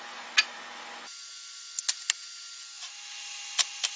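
Heavy stainless steel hinge leaves clicking and knocking against each other and the steel plate as they are handled and laid down: one sharp click about half a second in, a quick run of three around two seconds, and two more near the end. A faint steady hum underneath drops away about a second in.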